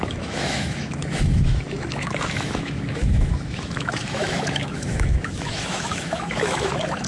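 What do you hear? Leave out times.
River water lapping and swirling around a wading angler.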